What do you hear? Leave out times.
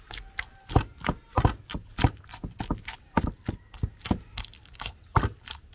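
Wooden pestle pounding plantain mash in a wooden mortar.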